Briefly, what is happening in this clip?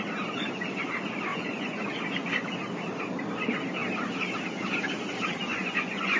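A large flock of 13-day-old broiler chicks peeping and chirping continuously in a dense, overlapping chorus.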